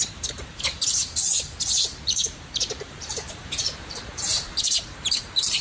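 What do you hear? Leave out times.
Newborn macaque infant squeaking: two short squeaks early on.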